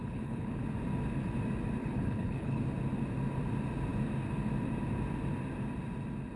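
Steady outdoor rumbling noise with a faint steady hum above it, fading in and then fading out near the end.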